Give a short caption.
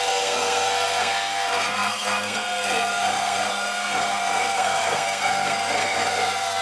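Makita jigsaw blade cutting through a metal angle clamped in a vise.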